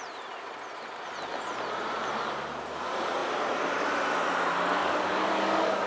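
Road vehicles' engines rising in level from about one and a half seconds in, as cars pull away and drive across a railroad grade crossing just after a freight train has cleared it, over the fading rumble of the receding train.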